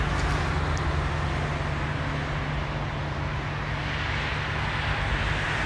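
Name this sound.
diesel locomotive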